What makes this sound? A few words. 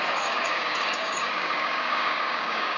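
reversing beeper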